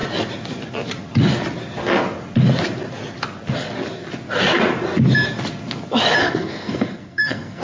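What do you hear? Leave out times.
Bare feet thudding and brushing on an exercise mat at an irregular rhythm during a fast floor cardio move.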